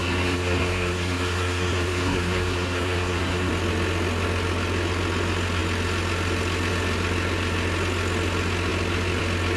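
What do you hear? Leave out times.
Claas Jaguar 970 forage harvester, its MAN V8 engine and chopper running at a steady pitch while chopping maize, together with the tractor and trailer driving alongside: a constant deep engine drone.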